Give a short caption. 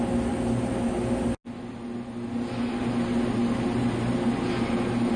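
Steady hum of machinery running in a machine shop.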